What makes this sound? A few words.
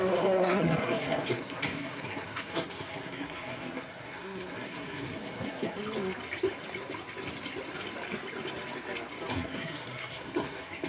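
reciter voice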